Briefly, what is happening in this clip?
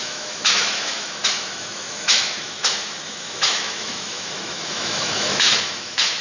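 Hammer blows.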